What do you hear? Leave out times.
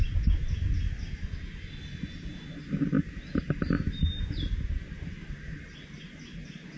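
Birds chirping outdoors in runs of short repeated high notes.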